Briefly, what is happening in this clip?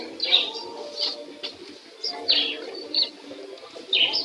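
A flock of caged brown laying hens clucking steadily, with about six short high-pitched calls scattered through.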